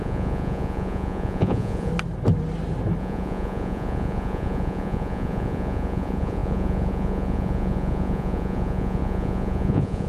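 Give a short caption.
A car's engine running steadily, heard from inside the vehicle as a low hum.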